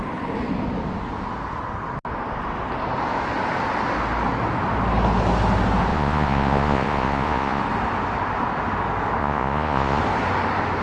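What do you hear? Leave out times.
Road traffic with police SUVs driving past.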